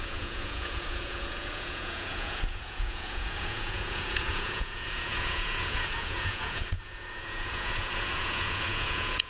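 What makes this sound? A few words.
go-kart engine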